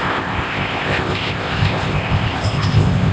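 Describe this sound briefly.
Passing road traffic.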